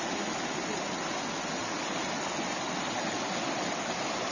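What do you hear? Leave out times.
Shallow rocky stream flowing over and around boulders in small riffles: a steady rush of running water.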